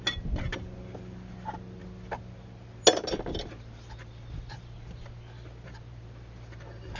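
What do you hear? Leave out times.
Metal spanners clinking and tapping against the Land Rover Defender TD5's engine fan and its nut as the fan is undone with special fan tools: scattered sharp clinks over a steady low hum.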